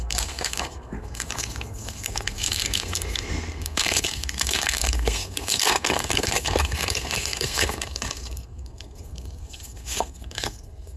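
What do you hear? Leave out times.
A foil booster pack wrapper is torn open by hand, crinkling and crackling.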